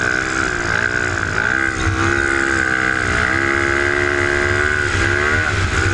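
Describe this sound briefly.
Race ATV engine heard from the rider's helmet, revving hard and shifting through the gears, its pitch repeatedly climbing and falling between straights and corners.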